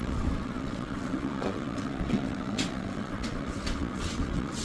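Steady low rumble of background noise, with a few light clicks and taps as the phone is handled on its cardboard box.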